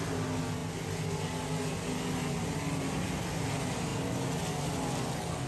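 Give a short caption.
Several winged sprint cars' V8 engines racing on a dirt oval, overlapping, their pitch rising and falling as the drivers get on and off the throttle through the turns.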